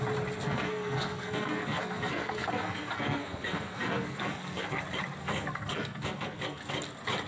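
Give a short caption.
Large Hitachi crawler excavator's diesel engine running steadily under load while its bucket digs and crunches through loose broken rock, with many knocks and clatters of stone throughout.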